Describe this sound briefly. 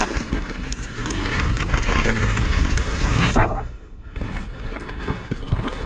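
Mountain bike descending a dirt trail at speed: wind buffets the microphone with a heavy rumble, over the rush of knobby Maxxis Assegai tyres on dirt and thumps from bumps.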